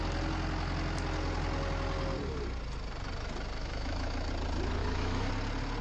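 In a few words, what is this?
loader engine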